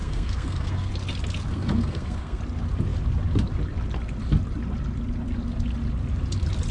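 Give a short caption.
Water splashing and trickling along a boat's hull over the low, steady hum of twin Mercury outboard motors idling in gear for slow trolling, with a few brief knocks.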